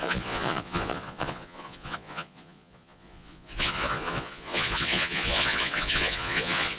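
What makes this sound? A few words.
water splashing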